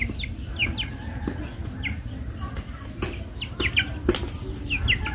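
Birds chirping: many short, high calls, each falling quickly in pitch, with a few sharp clicks about halfway through.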